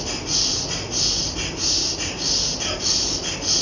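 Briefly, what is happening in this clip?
Kapalabhati breathing.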